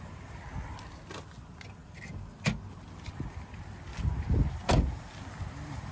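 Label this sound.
car engine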